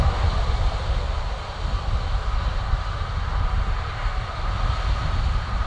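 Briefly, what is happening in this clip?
The four turbofan engines of a BAe 146-100 airliner (Lycoming ALF 502s) running at low power as it taxis. The sound is a steady jet rush over a low rumble.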